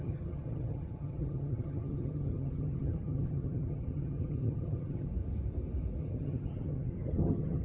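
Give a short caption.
Inside a moving commuter train (an X60 electric multiple unit): a steady rumble of wheels on the rails.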